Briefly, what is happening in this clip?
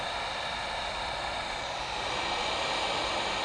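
Hot air rework station blowing a steady hiss of hot air. It is reflowing the solder under the HT8696 amplifier chip's thermal pad.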